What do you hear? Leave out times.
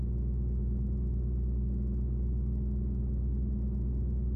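Car engine and tyre noise heard from inside the cabin while driving along a highway, a steady low drone.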